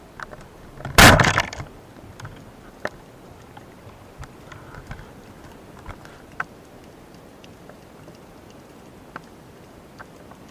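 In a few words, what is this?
speargun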